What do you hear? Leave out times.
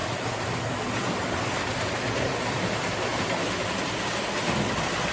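Several toy electric trains running at once on metal track around a layout: a steady, even rolling noise of motors and wheels that holds at the same level throughout.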